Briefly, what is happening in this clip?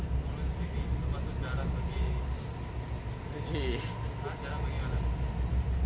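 Inside an MRT Putrajaya Line train carriage while the train runs between stations.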